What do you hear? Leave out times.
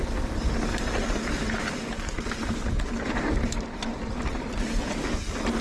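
Trek Fuel EX 8 full-suspension mountain bike ridden along a dirt trail: tyres rumbling over the ground, with frequent knocks and rattles over bumps and wind on the microphone. A steady buzz runs underneath.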